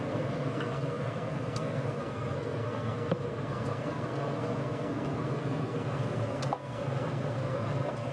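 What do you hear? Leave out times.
Minced meat and chopped scallions sizzling in a large steel wok, with a metal ladle scraping and knocking against the pan as it is stirred.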